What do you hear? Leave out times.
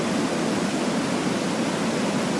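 Steady rush of water tumbling down rocky mountain cascades and waterfalls.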